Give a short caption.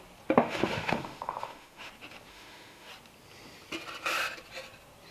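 Wooden boards and a plywood panel being handled and fitted together on a cast-iron table saw top: scattered knocks and scrapes of wood on wood and on metal.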